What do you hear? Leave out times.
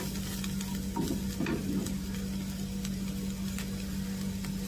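Mixed vegetables sizzling in a non-stick frying pan.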